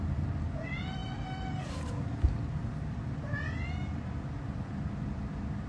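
A domestic cat meowing three times: a short call at the start, a longer meow about half a second in, and a shorter one around three and a half seconds in. A single brief knock falls between the second and third meows, over a steady low hum.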